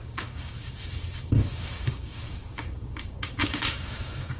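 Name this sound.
cordless drill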